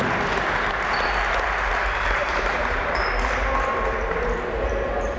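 Indoor handball-hall ambience: a steady din of spectators' voices, with several brief high squeaks of players' shoes on the wooden court.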